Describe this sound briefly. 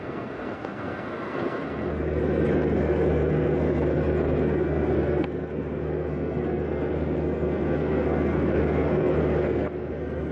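International semi trucks' diesel engines running at low speed as the rigs pull slowly through a truck stop, a steady low engine hum.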